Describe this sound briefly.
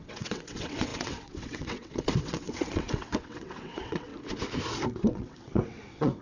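A trading card box being unwrapped and opened by hand: crinkling and tearing of wrapping with many irregular clicks and rustles of handling.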